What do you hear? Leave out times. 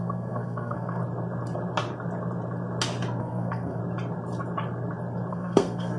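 Metal ladle clinking and scraping against an aluminium stockpot while leafy greens are stirred into soup.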